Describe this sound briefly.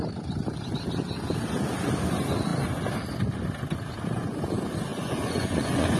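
Diesel dump truck running with its bed tipped up as the load of soil slides out.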